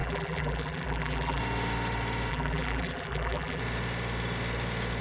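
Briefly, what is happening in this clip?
Compact diesel tractor engine running steadily while its front-loader grapple moves a large pine log onto a sawmill bed.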